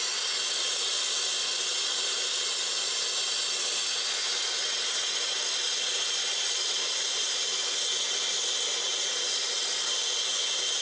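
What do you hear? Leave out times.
Hand brazing torch flame hissing steadily and unbroken as it heats a copper line joint for silver soldering onto an air-conditioner A-coil.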